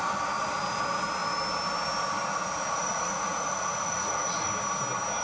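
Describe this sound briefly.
Two MW44 model jet turbines in a radio-controlled Horten Ho 229 flying wing running on the ground.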